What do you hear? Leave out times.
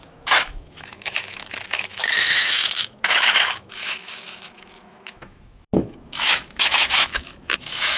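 Candy packets torn open and emptied into a plastic divided serving tray: wrappers crinkling and tearing, and small candy-coated candies rattling into the compartments. The sound comes in a string of separate bursts, a few of them longer pours.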